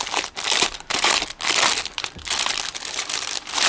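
Clear plastic bag crinkling loudly as hands open it and handle it, in irregular bursts of crackle.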